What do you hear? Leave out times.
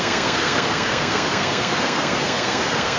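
Steady rushing roar of a waterfall, an even wash of noise that does not change in level.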